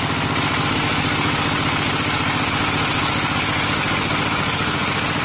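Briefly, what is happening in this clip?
Band sawmill running steadily, its blade cutting lengthwise through a teak log: a constant machine hum under a dense, even sawing noise.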